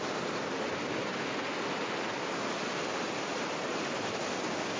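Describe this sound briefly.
Shallow surf washing up the sand at the water's edge, a steady rushing of breaking water.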